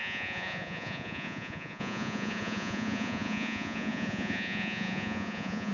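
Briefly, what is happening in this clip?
Engines of several small open-cage dirt-track racers running at once, their pitch rising and falling as they rev up and back off through the corners.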